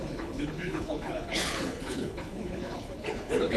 Namur, Belgique - Bar terrace
Near the train station, people are sitting on the terrace and speaking loudly. During this time, we guess a good-natured discussion. Namur is a warm city.
Namur, Belgium, 23 November